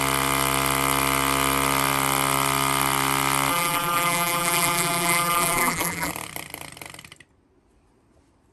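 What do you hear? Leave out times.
Nova-1 4.5cc model diesel (compression-ignition) engine turning a wooden propeller.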